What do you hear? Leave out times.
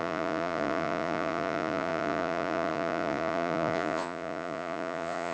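Vertical milling machine running, its cutter machining a Harley-Davidson panhead aluminium engine case: a steady cutting noise with a ringing whine.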